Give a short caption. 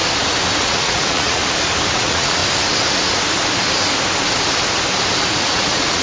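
Steady, even rush of a mountain stream's flowing water.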